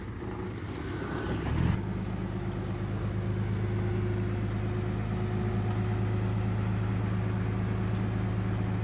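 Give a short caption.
Heavy diesel engines of a dump truck and a small bulldozer running steadily with a low hum.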